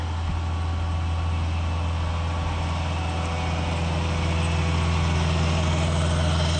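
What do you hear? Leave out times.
Cat 299D compact track loader's diesel engine running steadily under load as it works a box blade across sand.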